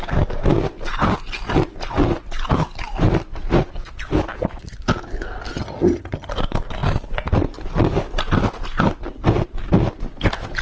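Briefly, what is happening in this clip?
Crushed ice being bitten and chewed close to a clip-on microphone: dense, rapid, irregular crunching.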